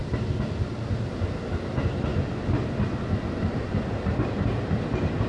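Strong gusting wind rumbling on the microphone and shaking pine branches, with irregular clicks and knocks. It cuts off suddenly at the end.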